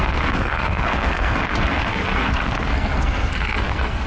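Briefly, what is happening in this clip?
Steady rushing noise of a bicycle ride in snow: tyres rolling over a snowy road with a dense fine crackle, and low wind rumble on the microphone.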